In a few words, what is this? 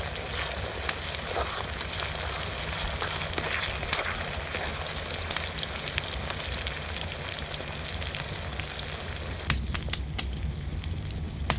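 frying food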